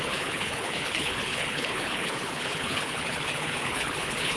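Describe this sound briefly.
Steady rushing hiss of heavy rain and floodwater running through a street during a severe storm.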